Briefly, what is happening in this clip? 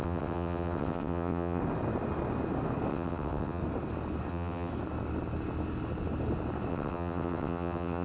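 Steady road noise from a moving vehicle: engine hum and wind rushing over the microphone.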